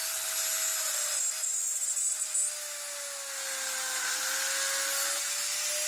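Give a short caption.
A Dremel-type rotary tool, stand-mounted, drilling a clearance hole through a small brass cylinder cap.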